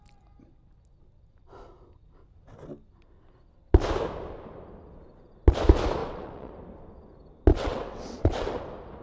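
Five shots from an FN 509 CC Edge 9mm pistol with a compensator: one shot about four seconds in, two in quick succession a little later, then two more near the end. Each shot trails off in a long echo.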